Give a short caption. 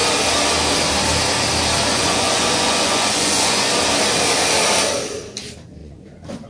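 Handheld hair dryer switched on and blowing steadily.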